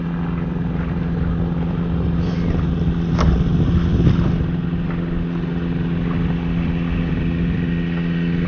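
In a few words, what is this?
seaplane engine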